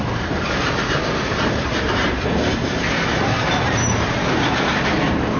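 Covered hopper cars of a CSX freight train rolling past close by: a steady rumble and rattle of steel wheels on rail, with scattered knocks and clanks.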